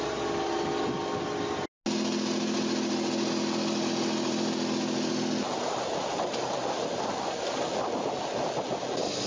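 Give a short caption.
New Holland T7 tractor engine running steadily under load while it pulls a slurry tanker.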